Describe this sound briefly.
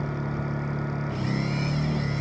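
Corded electric drill head spinning a hand-held ice core auger.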